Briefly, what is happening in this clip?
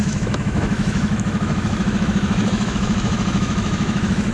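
Small outboard motor on an inflatable boat running at a steady slow trolling speed, a continuous even drone with no change in pitch.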